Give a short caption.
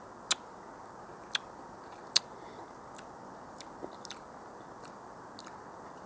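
Mouth smacks of someone tasting beer.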